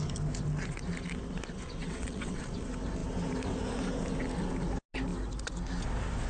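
Steady drone of distant lawn mower engines, with light clicks and rustling as a mower's fabric grass-catcher bag is worked over its wire frame. The sound cuts out for an instant about four and a half seconds in.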